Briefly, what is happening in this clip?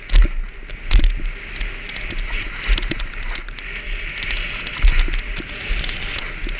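Skis sliding and scraping over snow at speed, with wind rushing over the camera microphone and frequent sharp knocks and thumps from bumps in the terrain; the rush swells louder a few times.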